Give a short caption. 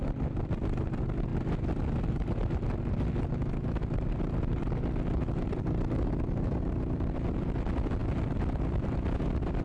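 Harley-Davidson Sportster's air-cooled V-twin running steadily at highway cruising speed, heard from the rider's seat with wind noise on the microphone.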